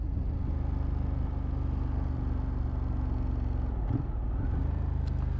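Ducati Monster 821's L-twin engine running steadily while riding in town, its note briefly breaking about three and a half seconds in before settling again.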